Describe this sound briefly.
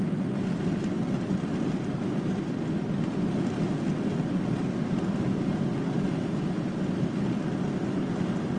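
Steady engine and road noise inside the cabin of a VW Transporter T5 van cruising at an even speed, a low, unchanging rumble.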